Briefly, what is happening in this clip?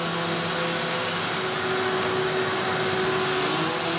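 A few knocks and clatters of clamps and wood being handled.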